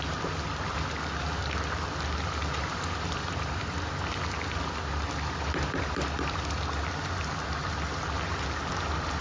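Pot of rice, chicken and broth simmering, a steady bubbling hiss with scattered small pops over a low hum. About five and a half seconds in, a wooden spoon knocks four times in quick succession on the metal pot, each knock ringing briefly.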